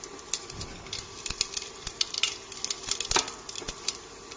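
Cumin seeds and bay leaves crackling in hot oil: a quick, irregular run of sharp little pops over a faint sizzle, the tempering stage before the onions go in.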